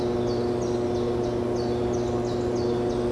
ERM fieldwork -mine air intake facility from 100 meters
ventilation air intake sound from an oil shale mine 70+ meters below
2 July 2010, ~15:00